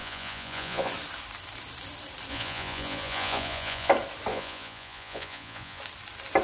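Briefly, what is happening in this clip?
Chapati strips, vegetables and masala being stirred and tossed with a spatula in a nonstick pan.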